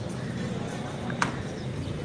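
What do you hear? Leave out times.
Busy street background: a steady low rumble of traffic with people talking. A few sharp knocks of a knife on a wooden chopping block come through it.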